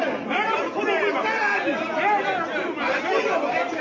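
Many voices talking over one another in a large hall: the crowd noise of angry councillors in a confrontation.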